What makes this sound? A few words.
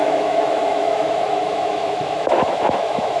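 model train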